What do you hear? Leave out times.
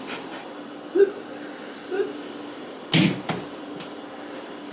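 Handling noises in a carpeted room.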